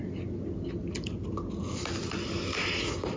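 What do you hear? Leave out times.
A crisp red apple bitten into and chewed close to the microphone.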